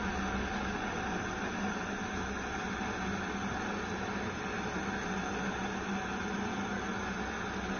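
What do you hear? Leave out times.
Handheld gas-cartridge blowtorch burning steadily, its flame hissing as it heats a copper pipe joint on a refrigerator compressor, with a steady low hum underneath.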